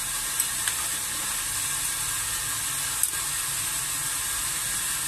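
Squash and vegetables cooking in a wok over a high gas flame: a steady hiss of sizzling and simmering, with a few faint clicks.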